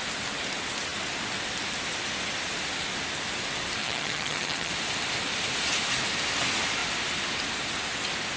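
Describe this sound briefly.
Heavy rain falling steadily on the ground and surfaces.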